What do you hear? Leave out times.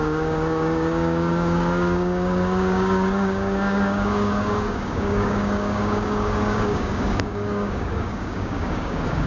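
Mazda RX-7's two-rotor rotary engine at racing speed, heard from inside the cockpit.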